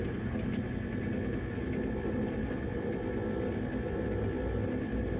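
Compact Showtime countertop rotisserie oven running, a steady motor hum as the spit turns the chicken.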